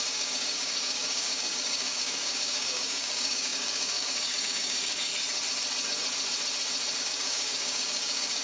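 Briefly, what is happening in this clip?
Bandsaw running steadily.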